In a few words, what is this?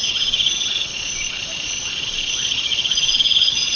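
cricket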